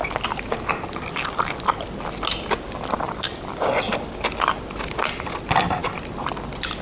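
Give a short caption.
Close-miked eating of birria tacos: crunchy bites into the fried tortillas and chewing, with many short crackles throughout and a few louder bites.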